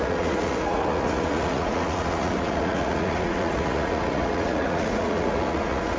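Plastic colour sorting machines running: a loud, steady mechanical din with a few faint steady tones in it.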